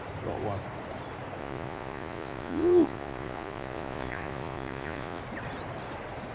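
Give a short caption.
Steady rush of shallow river water, with scattered bird chirps.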